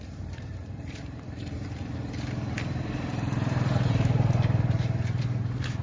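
A motor vehicle's engine running steadily, growing louder to a peak a little past the middle and then easing off, as if it passes close by.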